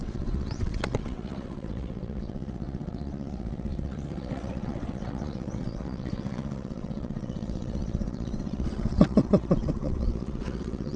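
Motorcycle engine idling steadily, with louder vehicle noise passing about nine and a half seconds in and a low rumble near the end.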